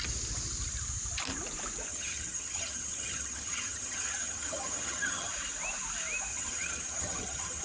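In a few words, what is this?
insects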